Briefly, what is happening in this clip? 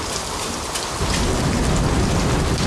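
Rain falling on a water surface, with many single drops striking.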